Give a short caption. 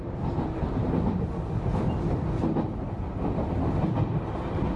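Enshu Railway 2000 series electric train running, heard from just behind the cab's front window.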